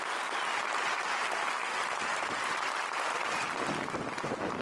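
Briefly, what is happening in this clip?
Large crowd applauding, a dense steady clatter of clapping.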